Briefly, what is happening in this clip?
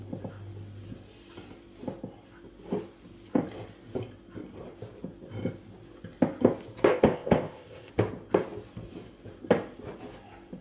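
Spelt shortcrust dough being kneaded and pressed by hand in a glass mixing bowl: irregular knocks and clinks of hands and dough against the glass.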